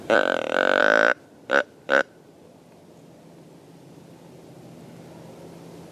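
Whitetail deer grunt call blown close by: one long grunt about a second long, then two short grunts in quick succession.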